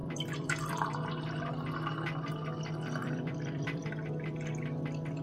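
Sherbet drink poured in a thin stream into a stemmed glass, trickling and splashing with small drips as the glass fills.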